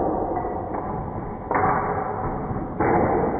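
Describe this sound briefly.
An aluminium-extrusion test fixture and a rubber hex dumbbell toppling onto foam floor mats: the tail of the crash fades.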